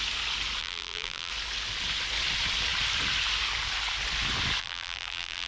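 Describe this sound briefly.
Whole fish frying in hot oil in a cast-iron skillet: a steady sizzle.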